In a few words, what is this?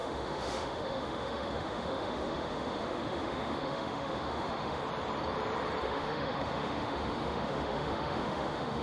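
vehicle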